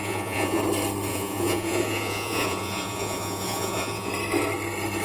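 Tormek T-8 wet sharpener running with a steady low hum, while a steel roughing gouge held in a jig is rolled back and forth against the wet grindstone with a faint, even rubbing scrape.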